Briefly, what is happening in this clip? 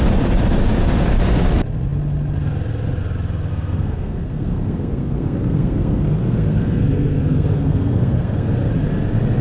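Motorcycle riding in traffic.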